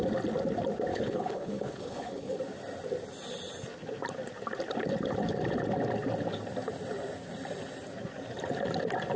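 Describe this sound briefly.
A scuba diver's breathing heard underwater.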